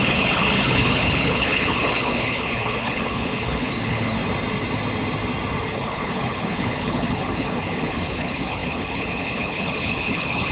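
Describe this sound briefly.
Southeastern Class 707 electric multiple unit, two units coupled, running in along the platform as it arrives: a steady rumble of wheels on rails with a high electric whine over it.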